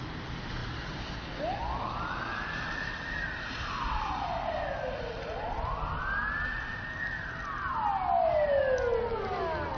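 Emergency-vehicle siren in a slow wail, rising and falling twice, starting about one and a half seconds in, over a low steady rumble of traffic and the car's own engine.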